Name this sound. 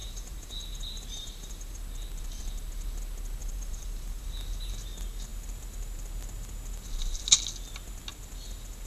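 forest ambience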